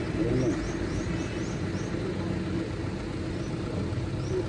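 Small birds chirping in quick runs of short rising chirps, about a second in and again near the end, over a steady low hum and rumble.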